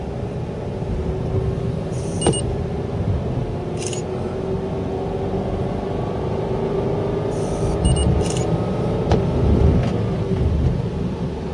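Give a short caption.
Car driving on a wet road, heard from inside the cabin: a steady rumble of engine and tyres, the engine's pitch drifting slightly up and down, with a few bumps and scattered short clicks.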